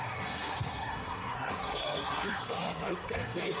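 Athletic shoes squeaking in short, sharp chirps on a sport-court floor as players move during a volleyball rally, with a single hit of the ball about a second in, over the steady chatter of a crowd in a large hall.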